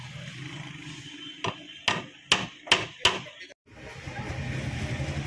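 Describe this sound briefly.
Small hammer driving thin nails into a wooden board.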